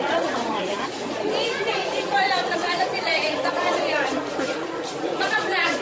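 Several people chattering, their overlapping voices indistinct in a large hall.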